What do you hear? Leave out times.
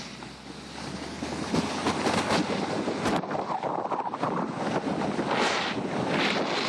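Wind noise on the microphone over a car driving slowly on a snow-covered road, steady throughout.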